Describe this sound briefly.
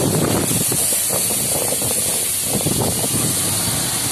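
Paint spray gun hissing steadily as paint is sprayed onto steel bridge girders.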